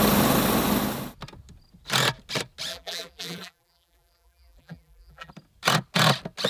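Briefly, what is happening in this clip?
Small engine driving a homemade bandsaw mill as the blade cuts through a log.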